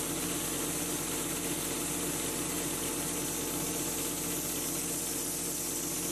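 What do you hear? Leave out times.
Drywall texture spraying rig: the machine feeding the spray gun hums steadily, with a strong hiss of air from the gun, while orange-peel texture is sprayed.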